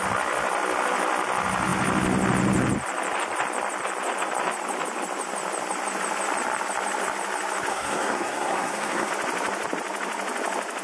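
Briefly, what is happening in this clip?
Gyrocopter descending in autorotation with its engine throttled back: a steady rush of airflow and rotor noise with an engine drone underneath.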